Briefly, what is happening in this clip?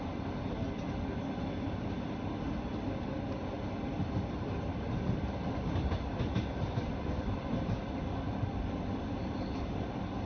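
ET2 electric multiple unit heard from inside the passenger car while running along the line: a steady rumble of wheels and running gear with a low hum.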